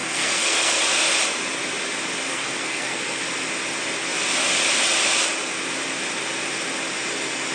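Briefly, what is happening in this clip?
Healthdyne Quantum PSV pressure support ventilator running.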